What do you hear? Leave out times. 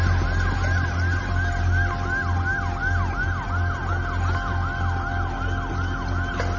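Emergency vehicle siren on a fast yelp.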